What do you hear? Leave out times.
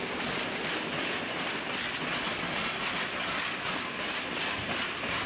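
Yellow Netherlands Railways electric multiple-unit train rolling past over the station tracks and points. Its wheels clatter in a steady run of rapid clicks over the rail joints and switches.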